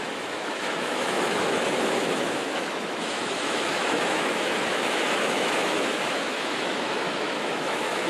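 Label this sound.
sea waves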